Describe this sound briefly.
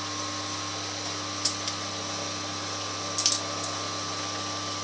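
Small metal lathe running steadily with a drill in the tailstock chuck cutting into the spinning part.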